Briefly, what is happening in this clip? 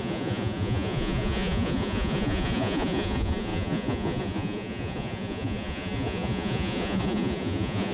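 Freight cars of a long train (boxcars, gondolas, a tank car) rolling past close by: a steady rumble with the wheels clacking over the rail joints.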